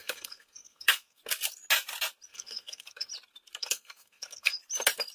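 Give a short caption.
Irregular small metal clicks, scrapes and rattles of a screwdriver and loose parts as the sheet-metal case of a PC component is unscrewed and taken apart by hand.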